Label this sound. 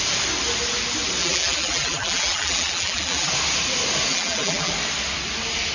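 CNC lathe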